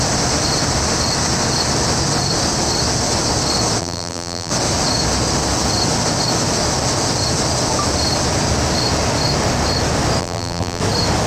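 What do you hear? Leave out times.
Crickets and other insects chirping in a steady, evenly pulsing evening chorus over a low background hiss.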